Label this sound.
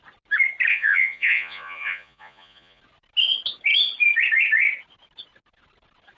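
leafbird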